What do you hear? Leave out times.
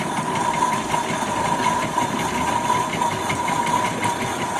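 Battery-powered Casdon Washmatic toy washing machine running, its small electric motor whirring as it turns the drum of clothes, with a whine that pulses at a steady rhythm.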